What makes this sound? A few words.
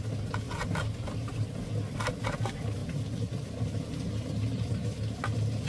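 kitchen utensils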